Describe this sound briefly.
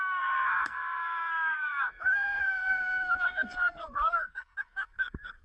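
A flock of snow geese honks over and over, with many calls overlapping.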